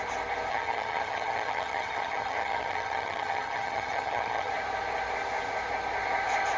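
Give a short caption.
HO-scale model diesel locomotive's onboard sound running a steady engine sound.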